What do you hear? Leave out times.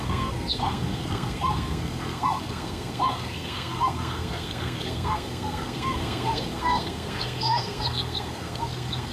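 Wild birds calling.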